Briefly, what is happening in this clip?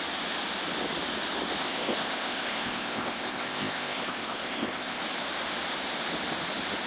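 Selfoss, a wide horseshoe waterfall of glacial meltwater, pouring over a cliff edge in a loud, steady rush of water.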